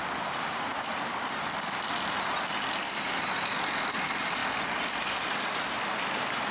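Steady hum of road traffic from nearby streets, an even rushing noise with no single vehicle standing out.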